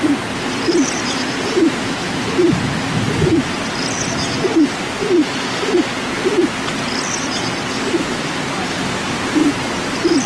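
Birds calling: short, low cooing notes repeated about once or twice a second, with a high chirp about every three seconds, over a steady hiss.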